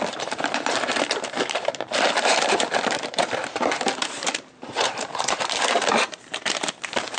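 Plastic wrappers of trading-card booster packs crinkling and rustling as the packs are handled and laid out one by one, with a brief lull near the middle.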